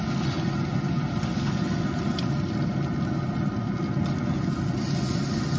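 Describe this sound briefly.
A steady, loud machine hum holding many even tones, unchanging throughout, with a few light clicks of metal tongs against the grill grate.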